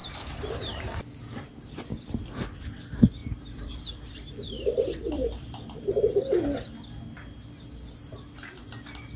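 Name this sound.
dove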